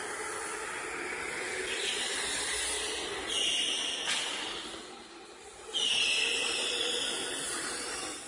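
Electric go-karts running around the track: a steady hiss with a high-pitched motor whine that swells as karts pass close, loudest about three and a half seconds in and again about five and a half seconds in.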